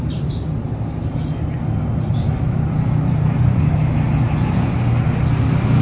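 A low, steady rumble that grows gradually louder, with a few short, high bird chirps in the first half.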